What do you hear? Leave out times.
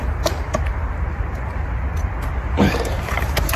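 Machete strokes trimming twigs off a dead branch held in the hand, with twigs cracking and snapping.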